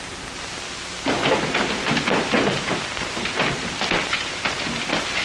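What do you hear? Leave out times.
Steady hiss of an old film soundtrack.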